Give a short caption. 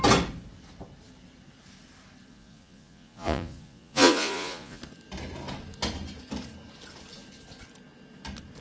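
Metal cooking pots and lids handled on a gas stove.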